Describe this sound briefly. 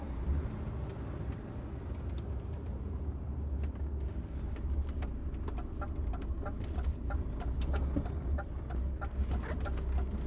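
Articulated lorry's diesel engine running low and steady, heard from inside the cab on the move.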